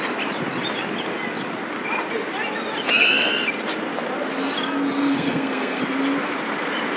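Street ambience: a steady wash of traffic and outdoor noise. A short high chirp comes about two and a half seconds in, and a low steady tone is held for a second or two past the middle.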